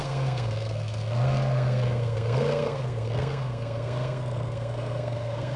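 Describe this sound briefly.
Formula Offroad buggy engines revving hard in repeated rising and falling bursts as the cars claw up steep dirt slopes, over a steady low engine drone.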